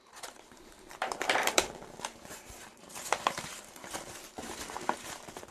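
A cardboard parcel wrapped in packing tape being torn open by hand: irregular crackling, rustling and tearing of tape and cardboard with sharp clicks, loudest about one and a half seconds in and again around three and a half seconds in.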